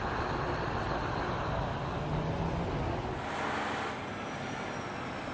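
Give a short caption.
Heavy trucks towing large race car transporter trailers drive past one after another, with diesel engines running, tyre noise on the road and surrounding traffic. The sound changes abruptly a few times as one pass gives way to the next.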